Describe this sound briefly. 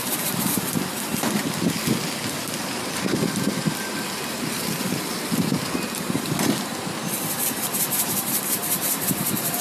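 Batter and egg sizzling on a flat iron street-food griddle, with sharp clicks and taps scattered through it as a metal spatula and a metal seasoning shaker knock against the griddle.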